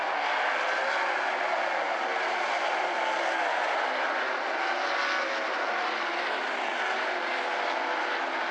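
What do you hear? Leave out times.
A field of 360 sprint cars racing on a dirt oval. Their 360-cubic-inch V8 engines run continuously, several at once, their pitch rising and falling as the cars accelerate off and lift into the corners.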